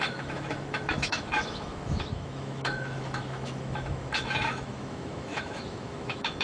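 Steel pins and carriage bolts clinking and tapping against a steel jack post as they are pushed through its aligned holes: a scatter of sharp metallic clicks, some in quick runs of three or four.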